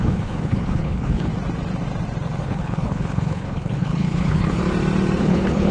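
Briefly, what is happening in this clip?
Motorcycle engine running while riding along a street, a steady low hum mixed with wind and road noise.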